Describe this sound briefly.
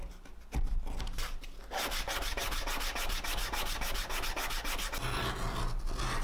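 Hand leatherworking on a leather axe sheath: rubbing and scraping strokes.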